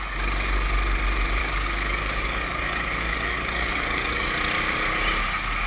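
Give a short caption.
Racing kart engine heard onboard at race speed.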